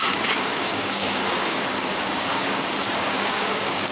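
A few faint, light ticks and a brief rustle of handling: sweet pea seeds being tipped from a paper packet into a hand and set down on a damp paper towel in a plastic tray.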